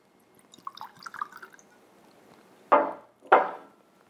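Liquid poured from a bottle into a goblet in a short, faint trickle lasting about a second. Near the end come two short vocal sounds from a man, half a second apart, louder than the pour.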